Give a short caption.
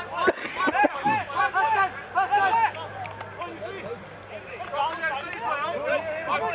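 Indistinct shouting and calls from rugby players on the pitch, mixed with spectators talking on the touchline, coming in bursts.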